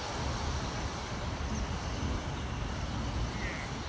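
Heavy tractor-trailer's diesel engine running low and steady as the rig creeps slowly through a turn, over general road traffic noise.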